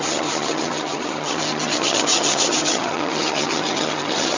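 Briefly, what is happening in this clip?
Fine 320-grit sandpaper rubbed by hand in quick back-and-forth strokes over a walnut chair's lacquer finish: a light scuff-sanding before spot-spraying with lacquer.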